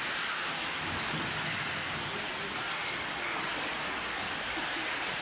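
Steady hiss of ice hockey play in an indoor rink: skate blades scraping the ice over the arena's background noise, with no sharp hits standing out.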